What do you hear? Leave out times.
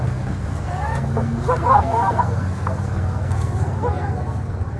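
Scattered voices over a steady low hum.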